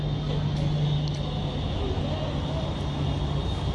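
Outdoor street background: a steady low mechanical hum that drops away shortly before the end, with faint voices in the background.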